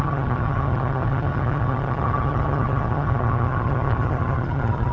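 Semi-truck's diesel engine idling, heard from inside the cab: a steady low hum with a thin steady whine above it.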